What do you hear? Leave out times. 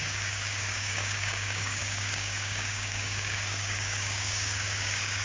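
Small-diced liver, onion and spices sizzling steadily in a very hot ghee-greased wok while being stirred, a fast high-heat sauté.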